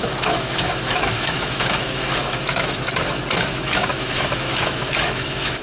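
Meat browning in a skillet, sizzling with irregular crackles and pops, over a steady low hum.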